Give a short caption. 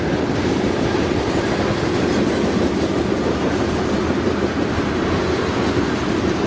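Freight train tank cars rolling past at speed: a steady rumble and rattle of steel wheels on rail, with irregular clicking over the rail joints.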